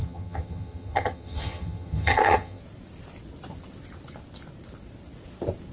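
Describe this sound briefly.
Maltese dog chewing soft cake fed from the hand.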